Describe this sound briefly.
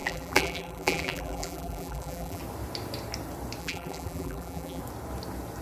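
Metal skimmer tapping and scraping against a stainless steel saucepan as hot oil is splashed over a pastel deep-frying, with a faint sizzle of the oil underneath.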